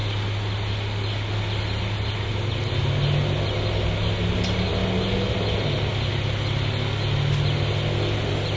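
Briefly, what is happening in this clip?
Street noise with a vehicle engine idling.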